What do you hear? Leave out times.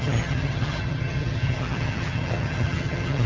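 CSX coal hopper cars rolling past on the rails, a steady low rumble of wheels and cars that does not let up.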